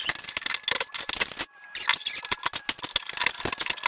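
A dense, rapid run of clicks and knocks from old wood board paneling being handled and pulled off a wall, with a brief break just before two seconds in.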